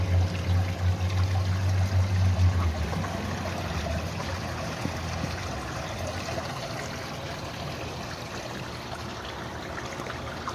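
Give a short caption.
Water from a koi pond's small waterfall spilling over the edge and trickling steadily into the pond.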